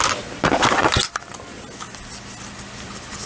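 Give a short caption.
Plarail plastic toy train rail pieces being handled.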